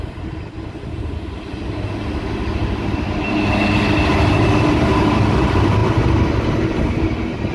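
Class 66 diesel locomotive's two-stroke V12 engine passing through with an intermodal container train. The engine drone and rail rumble build up, are loudest about halfway through as the locomotive goes by, then carry on as the container wagons roll past.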